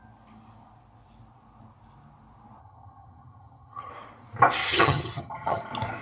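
Water from a bathroom tap running and splashing into the sink for about three seconds, starting about four seconds in and strongest around its start.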